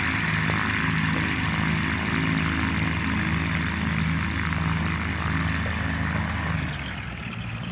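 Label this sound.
aircraft engine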